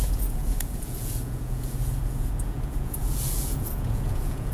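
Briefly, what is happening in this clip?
Car driving along a road, heard from inside the cabin.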